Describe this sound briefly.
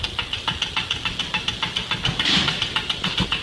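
Sunnytech LT001 low-temperature Stirling engine running on the heat of a cup of hot water.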